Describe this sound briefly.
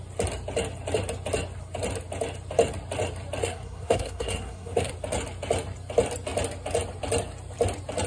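American Cocker Spaniel drinking from the spout of a crate-mounted water bottle.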